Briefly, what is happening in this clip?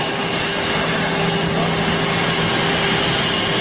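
Airbus A340-300's four CFM56 turbofan engines running as the jet rolls out along the runway just after touchdown: a steady jet noise with faint steady hums underneath.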